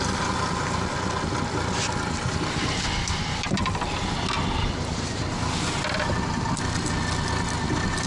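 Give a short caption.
A boat's motor running steadily, heard as a constant hum. A few sharp knocks sound in the boat.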